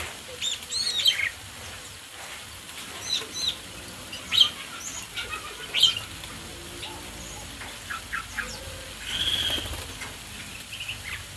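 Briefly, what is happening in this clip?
A mixed group of small caged aviary birds chirping and calling, many short chirps and whistles overlapping.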